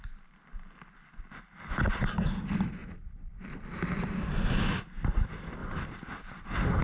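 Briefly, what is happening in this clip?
Rustling and crunching in dry grass and brush, with several sharp snaps.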